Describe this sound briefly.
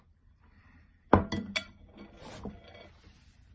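Close-up eating sounds: crunchy bites and chewing in irregular bursts.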